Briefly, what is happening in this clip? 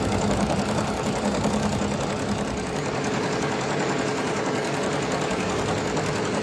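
SWF multi-needle commercial embroidery machine stitching at speed: a rapid, steady chatter of needle strokes over the hum of its drive.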